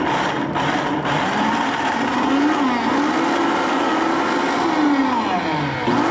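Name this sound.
blender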